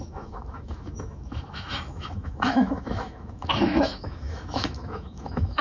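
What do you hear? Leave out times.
Alaskan Malamute's play vocalisations during rough tug play with a mitten.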